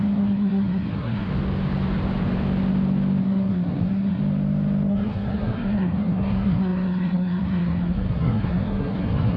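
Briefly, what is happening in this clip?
Motorcycle engine running while riding at road speed. Its pitch climbs slowly in several stretches and drops back in steps a few times, with wind rushing over the microphone.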